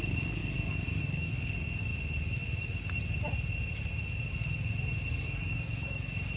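Steady high-pitched drone of insects over a constant low rumble, with a couple of faint short squeaks about halfway through and near the end.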